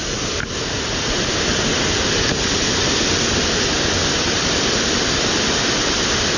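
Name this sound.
stream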